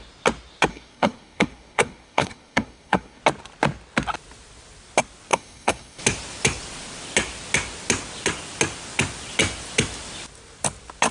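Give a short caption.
Hatchet hewing a wooden spoon blank braced on a log.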